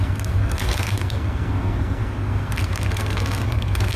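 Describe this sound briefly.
Clear plastic wrapping crinkling in irregular bursts as it is handled.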